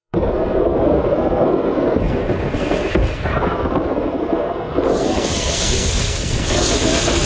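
Strong wind buffeting an action camera's microphone while a wakeboarder is towed across the water, starting abruptly. There is a sharp knock about three seconds in, and a loud hiss of rushing water and spray joins for the last three seconds.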